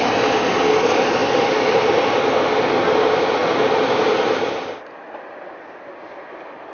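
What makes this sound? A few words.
locomotive horn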